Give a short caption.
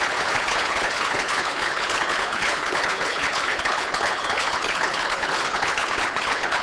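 Audience applauding: loud, steady clapping from many hands.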